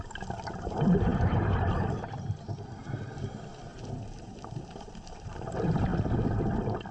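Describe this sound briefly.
Underwater sound of a diver's exhaled air bubbling up.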